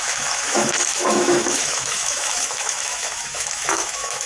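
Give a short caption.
Beaten eggs frying in hot oil in a nonstick frying pan, a steady high sizzle as the thin omelette sets. A few short knocks and clicks come through it.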